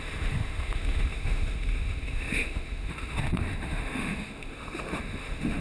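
Sea water sloshing and lapping against a waterproof action camera held at the waterline, cutting in abruptly after a moment of total silence, with small knocks and one sharp hit about three and a half seconds in.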